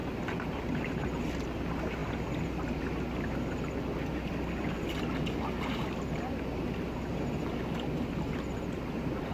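River water sloshing and swirling around people wading waist-deep, a steady rushing with a few small splashes.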